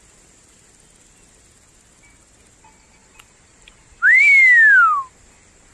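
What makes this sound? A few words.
buzzard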